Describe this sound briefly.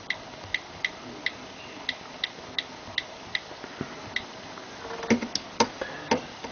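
iPad on-screen keyboard key clicks as a password is typed.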